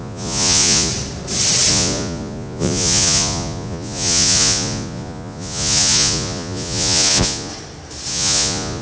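A rhythmic hiss that swells and fades about once a second, with one sharp click about seven seconds in.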